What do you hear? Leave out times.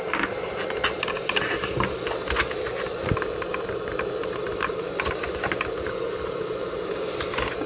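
Hot air gun blowing steadily, with irregular light clicks and crackles as the brittle plastic keyboard membrane is pried and peeled off the case.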